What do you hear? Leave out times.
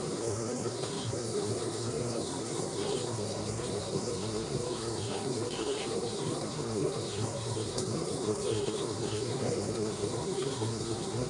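A steady, low electrical buzzing hum with no change in pitch or level.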